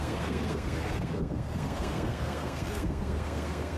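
Wind buffeting the microphone on a moving river tour boat, over the rush of water and a steady low hum from the boat's engine. The gusts are strongest in the middle.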